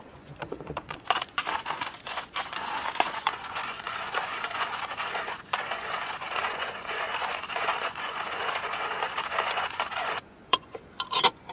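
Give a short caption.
Hand-cranked stainless-steel coffee grinder grinding beans.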